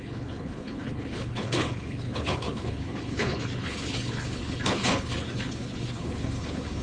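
Steady low mechanical hum of kitchen equipment, with a few scattered light clicks and clatters of food and dishes being handled.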